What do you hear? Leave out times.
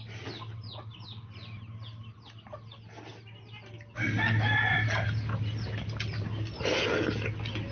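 Chickens clucking.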